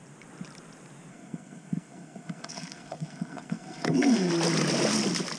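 A musky thrashing and splashing at the surface as it is scooped into a landing net beside a boat. Small water sounds at first, then a sudden loud burst of splashing about three and a half seconds in.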